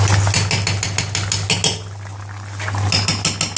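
Spatula clicking and scraping against the frying pan in quick strokes as the curry is stirred, in two short runs with a pause between.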